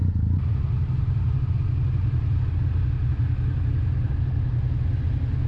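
Motorcycle engine running steadily at an even pitch.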